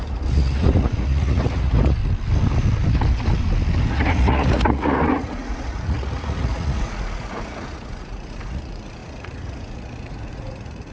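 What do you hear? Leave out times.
Mountain bike descending a dirt trail at speed: wind buffeting the camera microphone, with the rattle and clatter of the bike and tyres over bumps.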